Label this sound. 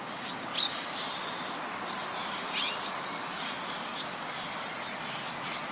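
bird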